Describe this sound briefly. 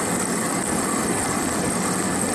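Milling machine running with an end mill cutting a slot into a large round metal bar, a steady machining noise with a thin high whine over a low hum.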